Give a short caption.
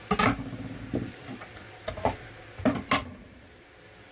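Chef's knife cutting green onions on an end-grain wooden cutting board: a few scattered knocks and taps of the blade against the wood.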